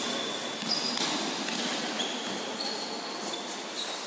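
Indoor futsal play in an echoing hall: several short high-pitched squeaks of sports shoes on the hard floor and a few knocks of the ball, over a steady wash of room noise.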